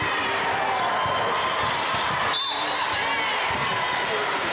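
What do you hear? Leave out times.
Steady din of a busy indoor volleyball hall: many voices, balls being hit and bouncing on hardwood floors, and sneakers squeaking.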